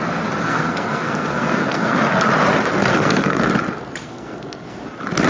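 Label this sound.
wheels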